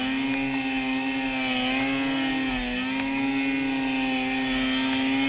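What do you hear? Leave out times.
Arctic Cat M8 snowmobile's 800 cc two-stroke engine working hard through deep powder.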